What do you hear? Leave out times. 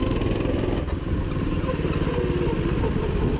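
Go-kart's small engine running hard, heard from the driver's seat.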